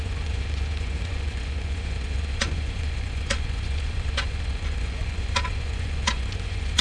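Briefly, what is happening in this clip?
A winch hauls a steel bulkhead vessel up a dockyard slipway on a wire rope.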